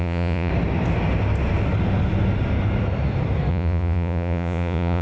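Small passenger ferry's engine and propeller running with a steady low rumble as the boat comes in to its pier.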